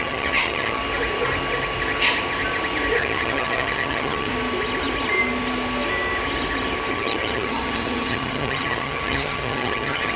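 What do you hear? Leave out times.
Creality Ender 3 3D printer printing.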